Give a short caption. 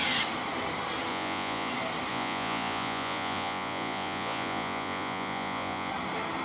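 Steady hiss of a handheld gas torch's blue flame playing on a burning object.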